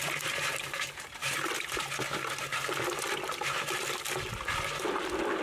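Live crabs tumbling out of a clay pot into a plastic bucket of water: a dense, irregular run of clicks and scrapes from shells and legs on the clay and plastic, with small splashes.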